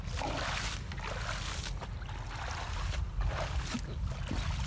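Shallow muddy water sloshing and splashing in irregular bursts as hands grope through water hyacinth and mud for fish.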